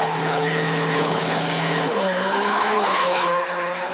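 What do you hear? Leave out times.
Formula 1 pit stop: the Williams car's turbo V6 engine holds a steady note while pneumatic wheel guns whirr in short bursts.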